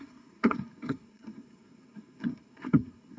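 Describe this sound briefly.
Blue jays landing on and pecking at a wooden platform bird feeder right by the microphone: some twenty irregular knocks, bumps and brief wing flutters, with quiet gaps between them.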